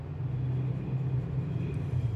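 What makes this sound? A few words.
rumble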